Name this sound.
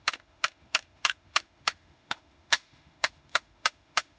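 hand tool strikes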